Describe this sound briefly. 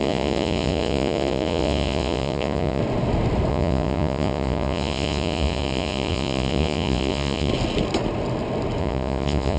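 Catrike recumbent trike rolling along asphalt: a steady low road and tyre rumble with wind buffeting the microphone in gusts, and a few light clicks.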